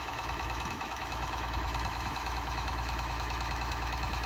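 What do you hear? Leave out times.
Farmall 560 Diesel tractor's four-cylinder diesel engine idling steadily.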